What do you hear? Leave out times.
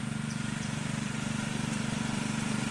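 Small engine of a ride-on 7¼-inch gauge diesel-outline miniature locomotive running steadily as it hauls a car with riders, getting gradually louder as it comes close.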